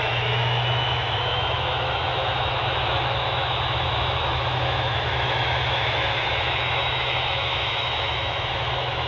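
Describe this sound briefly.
Boeing 767-300ER's Rolls-Royce RB211 turbofans at low taxi power as the airliner taxis toward the listener: a steady jet rumble with a high whine that slowly drifts up and down in pitch.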